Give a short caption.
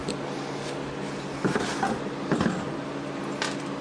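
Plastic parts being handled.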